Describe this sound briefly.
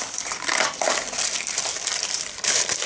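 Packaging being handled and crinkled: a dense, irregular run of crackles and rustles.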